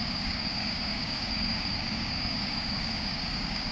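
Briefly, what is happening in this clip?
Waterfall pouring down a broad rock face into a pool: a steady rushing roar of falling water, with a steady high-pitched whine above it.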